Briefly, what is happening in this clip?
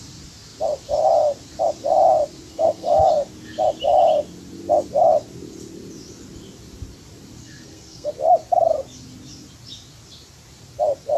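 Spotted dove cooing: short, low coo notes in runs of several.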